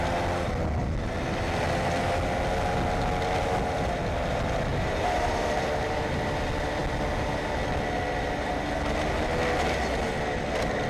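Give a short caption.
Stock Peugeot 103 SP moped's 50 cc two-stroke single-cylinder engine running under way.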